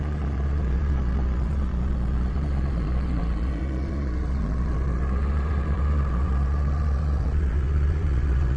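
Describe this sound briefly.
Heavy diesel engine of earthmoving machinery running steadily at a low, even pitch.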